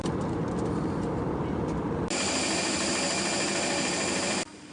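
Steady low rumble of airliner cabin noise; about two seconds in it cuts to the loud hiss and high steady whine of a jet engine running on the tarmac, which stops abruptly near the end.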